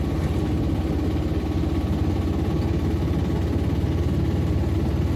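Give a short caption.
Motorcycle engine running steadily while riding along a road.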